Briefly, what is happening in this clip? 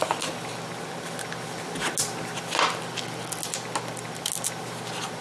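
Light paper handling: short scattered clicks, taps and small rustles as foam adhesive dots are peeled from their backing sheet and pressed onto cardstock strips.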